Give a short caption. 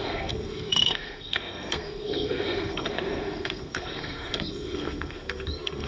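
Pet ferrets playing, with a few loud, sharp, high-pitched squeals.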